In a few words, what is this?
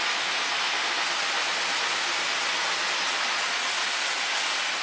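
belt sander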